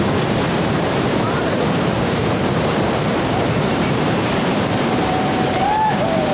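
Whitewater rapid running: a steady, loud rush of water with no let-up, from a great volume of river forced through a narrow slot.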